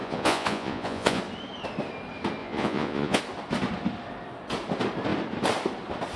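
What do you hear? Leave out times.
Many fireworks going off at once: a continuous, irregular barrage of bangs and crackling, thickest in dense rapid runs in the later part.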